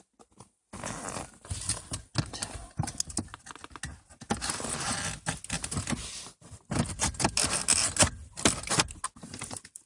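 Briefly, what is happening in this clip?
Irregular scraping and rubbing as a car heater core is handled and pushed back into its plastic heater housing under the dashboard, in spurts with a few short pauses.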